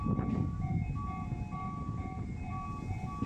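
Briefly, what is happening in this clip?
Level-crossing warning bell clanging in a steady, even repetition over heavy wind buffeting on the microphone, while a Tobu 250 series Ryōmō limited express electric train runs slowly into the station below.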